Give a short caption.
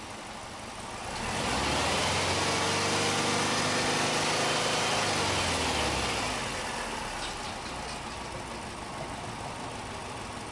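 Subaru Impreza WRX STI Version IV's turbocharged flat-four idling steadily.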